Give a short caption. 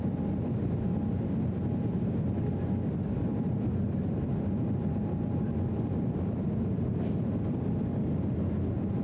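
Steady in-flight cabin noise of an Embraer 190 airliner: its turbofan engines and rushing air make a deep, even drone, with a faint steady whine on top.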